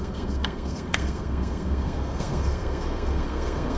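Chalk writing on a chalkboard: a couple of short sharp taps and scratches in the first second or so, then only a low steady room hum.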